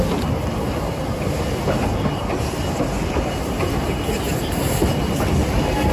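Narrow-gauge passenger cars rolling slowly by, their wheels rumbling on the rails with a few faint clicks over the rail joints.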